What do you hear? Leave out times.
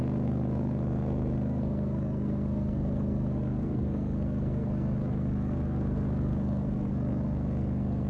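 Triumph Scrambler 1200 XC's 1200 cc parallel-twin engine running steadily at cruising speed.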